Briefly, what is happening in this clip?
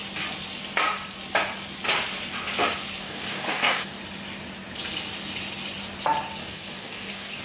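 Kitchen tap running into a sink while dishes are washed.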